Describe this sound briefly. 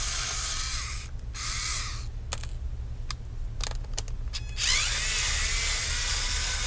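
Electric precision screwdriver backing out the small Phillips screws that hold a laptop battery, its motor whining in a series of short runs with brief stops between.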